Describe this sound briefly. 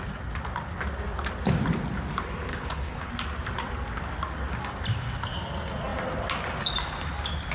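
Table tennis balls clicking off bats and tables across a gym hall.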